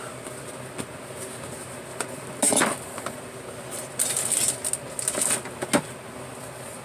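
Small hard objects being handled on a table: a sharp knock about two and a half seconds in, then a run of light clicks and rattles a second later and a last click near six seconds.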